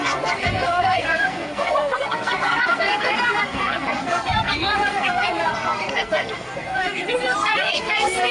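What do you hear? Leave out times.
A group of children chattering and calling out together, many voices overlapping, with no clear words.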